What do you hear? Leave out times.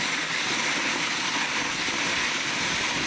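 Snow bob, a small plastic seat-sled, sliding fast down a packed snow track: a steady hissing scrape of the sled on the snow, unbroken throughout.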